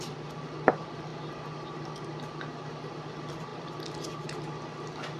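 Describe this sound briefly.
A person chewing a mouthful of flatbread and chicken, with faint wet mouth clicks over a steady background hum.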